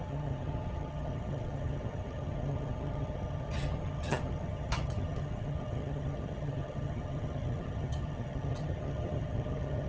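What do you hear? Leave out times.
Bombardier Traxx BR 186 electric locomotive running light, heard from its cab.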